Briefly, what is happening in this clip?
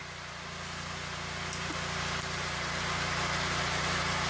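Stick-welding arc crackling and sizzling as a rod is struck and run.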